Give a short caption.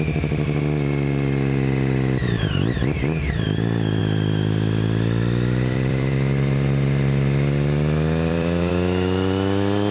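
2012 Triumph Street Triple 675R's inline-three engine through a MASS aftermarket exhaust, pulling through the gears.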